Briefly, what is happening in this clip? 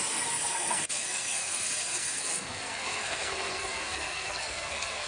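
Horizontal band sawmill cutting lengthwise through a large hardwood log: a steady hiss with a thin, steady whine from the running blade.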